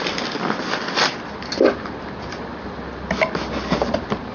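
Handling noises as a camcorder is lifted out of its cardboard box: one sharp knock about two seconds in, then a few soft clicks and rustles a little later.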